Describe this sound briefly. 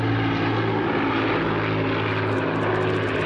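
Avro Lancaster and Avro Anson flying past in formation, their piston engines droning together.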